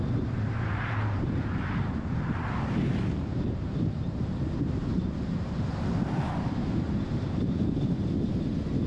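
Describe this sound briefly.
Steady road and tyre rumble with wind noise from a car driving along a two-lane highway. Several brief whooshes come from oncoming vehicles passing.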